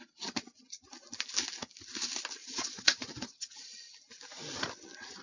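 Cardboard shipping box and its packing tape being torn, picked and scraped open without a proper box cutter: irregular ripping, scratching and crinkling with small knocks.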